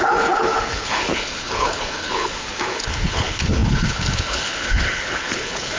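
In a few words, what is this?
dog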